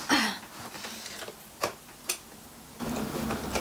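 Two faint, short clicks about two seconds in, then low rustling from movement close to the microphone.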